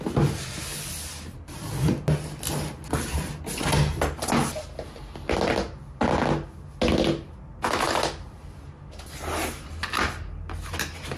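A cardboard keycap box being handled on a wooden desk. Sharp knocks and taps come as it is set down and touched, then several short rubbing scrapes come as the printed cardboard sleeve is slid off the inner box.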